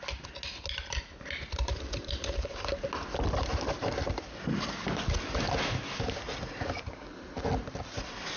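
Footsteps and handling noise on a hard floor: irregular clicks, taps and soft thumps as someone moves about a room.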